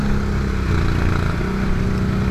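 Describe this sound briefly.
ATV engine running steadily as it rides along a rough dirt trail.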